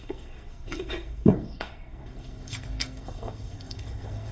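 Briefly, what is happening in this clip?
Ceramic tile pieces clinking and knocking against each other and the table as they are stood up and taped together into a vase. Scattered light clicks.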